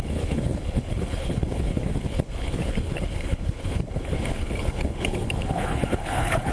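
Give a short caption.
Cabin noise inside a 2013 Hyundai Genesis Coupe 3.8 R-Spec at track speed: steady wind, road and engine rumble from its 3.8-litre V6 as the car brakes hard from about 89 to 44 mph.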